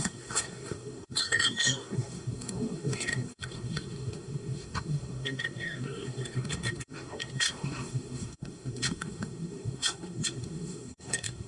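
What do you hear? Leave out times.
Sharp metallic clinks and taps, irregular and of varying loudness, from tools and parts being handled on a Suzuki DR650's aluminium cylinder head and rocker cover.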